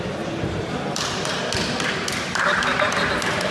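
Hand clapping: sharp claps about three a second, starting about a second in, over a murmur of voices.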